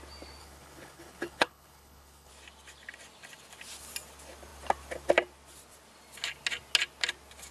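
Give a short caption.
Sharp clicks and knocks of the Tre Spade TC-12 mincer's metal grinding head and red plastic feed tray being fitted into place by hand, a few at a time with pauses between. Insects buzzing in the background.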